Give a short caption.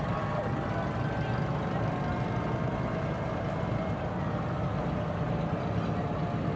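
Vintage fire trucks' engines running steadily as they drive slowly past.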